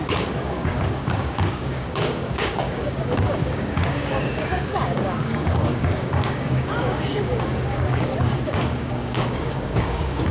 Ciutadella Park, Passeig de Picasso, Barcelona, Barcelona, Spain - Tap dancing in the park
A group of tap dancers were practising in the rotunda. They stood in a circle and took turns to improvise, while a bubble man made huge bubbles nearby that children tried to burst.